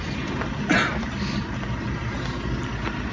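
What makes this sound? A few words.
car engine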